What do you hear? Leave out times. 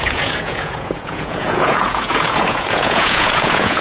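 Skis sliding and carving through loose sand, a rushing, hissing scrape that swells with each turn and fades between them, with a few sharp clicks.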